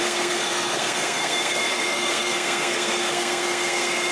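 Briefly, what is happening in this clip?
Vacuum motor running steadily with a constant whine, blowing or drawing air through a hose to drive a homemade wooden reciprocating air engine.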